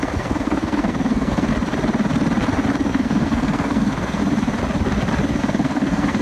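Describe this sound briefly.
Sikorsky S-64 Skycrane-type heavy-lift helicopter hovering low with a slung load.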